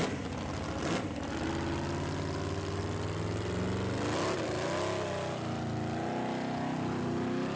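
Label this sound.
engine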